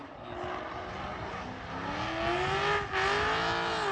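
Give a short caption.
Chevrolet SS's 6.2-litre LS3 V8 revving hard in repeated swells.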